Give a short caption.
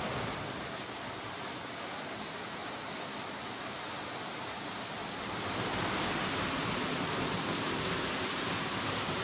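Waterfall rushing steadily.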